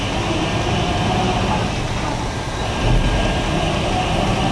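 Steady mechanical rumble of a large rail-mounted gantry crane working in a shipyard, with a faint steady whine over it and a short low bump about two and a half seconds in.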